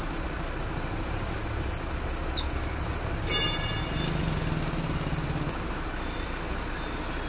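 A heavy vehicle engine running steadily with a low rumble, the machinery working the lift of a metro coach. About three and a half seconds in, a brief high-pitched tone sounds over it.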